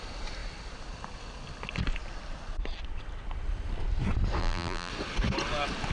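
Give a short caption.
Breaking ocean surf and whitewater washing around a camera held at water level, with a steady rush of churning water.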